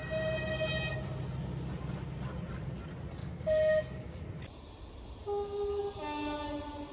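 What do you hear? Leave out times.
Small diesel shunting locomotives running past with their engines rumbling, sounding their horns again and again.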